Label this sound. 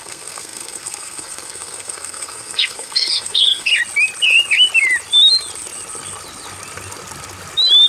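magpie-robin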